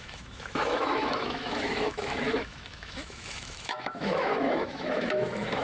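Large ladle stirring a big pot of thick fish curry gravy, sloshing the liquid in two stretches of about two seconds each.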